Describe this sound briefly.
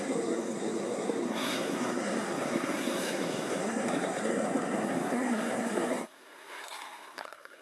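Backpacking gas canister stove being lit: gas hisses from the opened valve, two igniter clicks.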